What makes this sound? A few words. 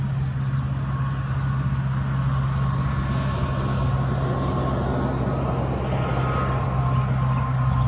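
engine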